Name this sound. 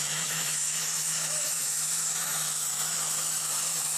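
tractor engine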